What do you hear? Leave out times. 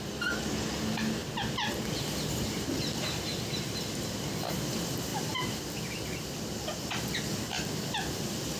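Pet parrot making short, scattered chirps and squeaks, many sliding quickly up or down in pitch, with a few sharp clicks among them.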